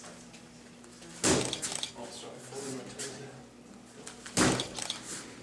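Two sharp smacks of a boxing-gloved punch landing on a handheld Thai pad, about three seconds apart, each followed by a few lighter knocks.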